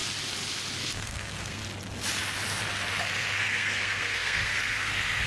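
Picanha beef roast sizzling loudly as it is seared on its side on a hot brasero-plancha. The sizzle dips briefly and surges again about two seconds in.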